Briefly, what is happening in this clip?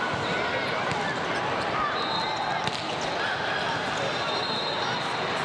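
Volleyball game noise in a large hall: balls being struck and bouncing on the courts, short high-pitched squeaks at intervals, and a steady chatter of players and spectators.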